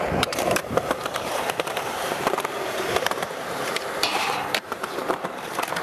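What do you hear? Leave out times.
Skateboard wheels rolling over concrete with a continuous rumble, broken by several sharp clacks of the board against the ground.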